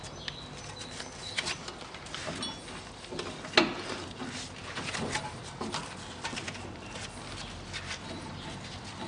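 Scattered light metallic clicks and knocks as the front steering knuckle with its new hub bearing is worked back onto the splined drive shaft and lower ball joint, with a louder knock about a second in and the loudest about three and a half seconds in.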